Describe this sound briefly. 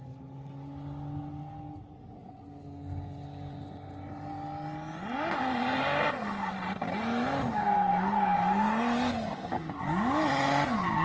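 Drift car at full lock: the engine revs climb and fall over and over as the driver works the throttle, and the tyres squeal continuously in a long smoky slide.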